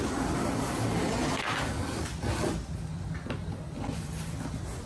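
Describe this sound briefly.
Scattered knocks, thumps and handling noises, about a dozen spread unevenly.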